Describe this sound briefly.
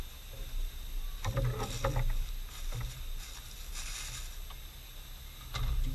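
A steady low rumble with scattered clicks and rustles of small objects being handled.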